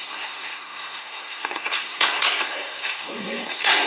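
Insects buzzing in a steady, high, even tone throughout. Three sharp clicks come in the second half, the last and loudest just before the end, and a brief low voice sounds shortly before it.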